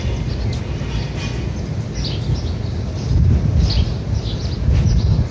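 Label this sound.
bird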